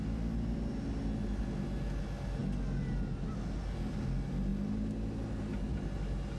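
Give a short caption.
Lamborghini Gallardo LP570-4 Super Trofeo race car's V10 engine, heard from inside the cabin, running at low revs in slow traffic with the revs rising and falling repeatedly.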